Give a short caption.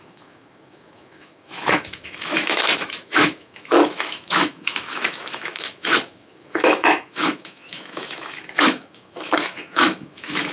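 Orange slime with small beads squeezed, folded and stretched by hand, giving irregular wet, sticky clicks and crackles.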